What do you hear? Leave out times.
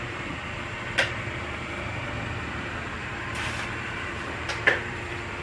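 Several sharp clicks and taps.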